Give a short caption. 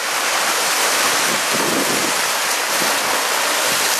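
Ocean surf breaking and washing ashore, a steady rush of waves, with wind buffeting the microphone.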